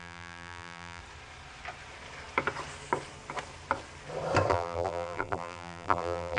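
Wooden spatula stirring onions and tomatoes frying in a non-stick wok, with quick clicks and scrapes against the pan over a light sizzle. The stirring starts about two seconds in and is busiest near the middle.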